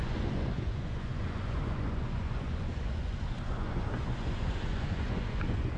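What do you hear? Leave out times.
Wind buffeting the microphone over small waves breaking on the beach: a steady, loud rush with a heavy low rumble.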